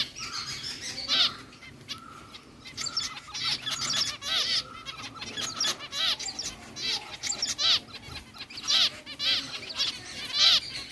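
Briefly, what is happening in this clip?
A flock of zebra finches calling: many short, overlapping chirps and nasal beeps, coming in bursts that rise and fall.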